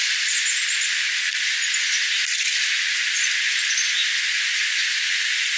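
Scrub jay pecking and picking through scattered birdseed on the ground: a few sharp clicks, then a brief cluster of rattling knocks about two seconds in, over a steady hiss.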